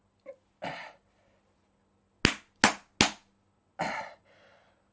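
Three quick, sharp slaps of a hand on bare stomach skin, about a third of a second apart, with a man's out-of-breath breathing before and after them just after a hard workout.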